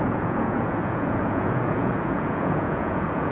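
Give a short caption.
Hot-spring water running over rocks in a stream, a steady, even rush.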